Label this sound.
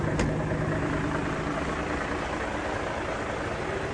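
truck engine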